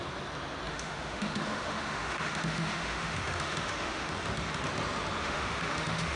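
Two coupled Piko class 442 Talent II model electric multiple units running along model railway track: a low steady hum with small irregular clicks from the wheels on the track, the clicks starting about a second in.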